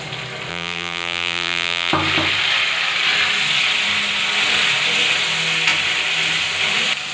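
Hot oil frying in a steel kadhai: a loud, steady sizzle that swells about two seconds in as chopped tomatoes and then whole pulses go into the pan and are stirred with a steel ladle.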